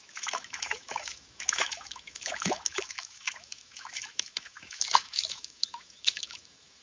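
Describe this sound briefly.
A small hooked fish splashing and flapping at the water surface as it is played on a float rod.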